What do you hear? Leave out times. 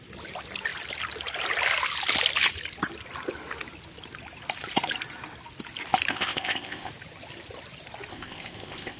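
Water trickling and splashing lightly, in a few soft bouts, with scattered small clicks and knocks.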